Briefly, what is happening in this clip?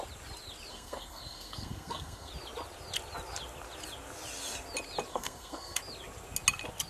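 Chickens clucking.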